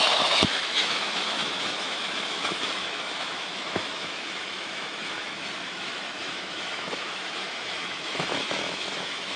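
Battery-powered toy trains running on plastic track: a steady whirring of small motors and wheels, loudest at the start as the toy EH200 locomotive and its freight wagons pass close by, then fainter. A few sharp clicks stand out, one about a second in and another about four seconds in.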